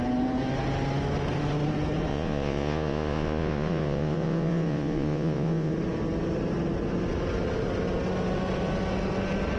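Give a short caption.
Raket 120 two-stroke kart engine running hard, its pitch falling and rising repeatedly as it slows and accelerates again.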